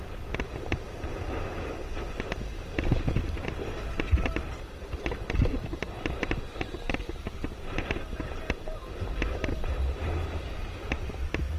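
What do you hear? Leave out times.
Motorcycle riding at low speed, heard through a helmet-mounted action camera: the engine is buried under wind buffeting on the microphone, which comes through as dense crackling over a low rumble.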